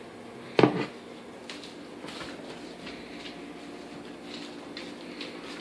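A plate clunks sharply against a kitchen countertop about half a second in as it is picked up, just after a brief rustle. Faint light clicks follow over a low steady hum.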